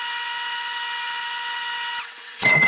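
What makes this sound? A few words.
microwave oven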